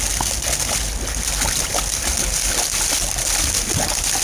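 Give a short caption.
A dog wading and pawing in shallow river water, its legs splashing and sloshing, loudest in two spells.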